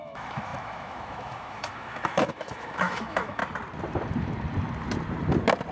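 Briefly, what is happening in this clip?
Skateboard being ridden on concrete during fakie 360 flip attempts.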